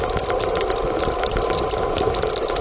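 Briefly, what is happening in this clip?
Underwater ambience picked up by a submerged Olympus TG-810 waterproof compact camera: a steady, muffled rushing noise with a thin steady tone and scattered small clicks.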